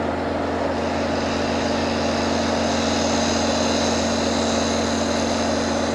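Wood lathe motor running with a steady hum while a pointed turning tool takes a light cleanup cut on a spinning wooden knob. A thin, high cutting hiss joins in about a second in and stops shortly before the end.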